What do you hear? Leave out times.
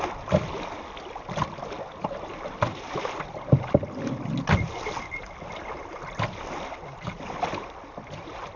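River water rushing along a canoe's bow as it runs through choppy current.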